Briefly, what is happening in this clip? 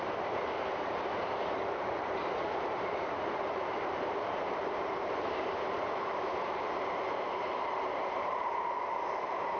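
SMRT C151 metro train running at a steady speed, heard from inside the passenger car: an even rumble of wheels on rail with a steady high hum over it.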